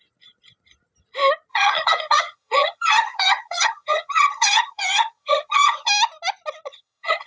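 A woman laughing loudly in a long run of high-pitched peals, starting about a second in.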